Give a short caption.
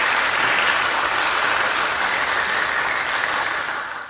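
A short hush.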